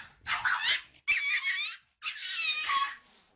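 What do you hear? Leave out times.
Small dogs barking.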